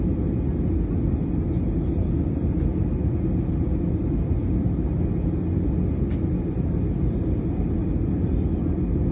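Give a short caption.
Steady cabin noise of an airliner in flight, heard from inside the cabin: a deep, even rumble of engines and rushing air.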